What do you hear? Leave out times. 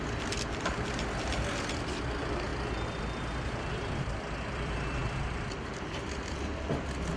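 Steady traffic and vehicle engine rumble.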